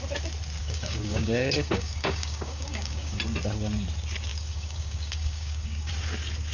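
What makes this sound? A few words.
hammer on anvil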